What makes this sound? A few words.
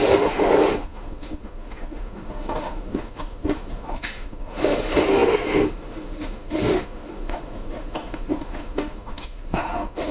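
noodle slurping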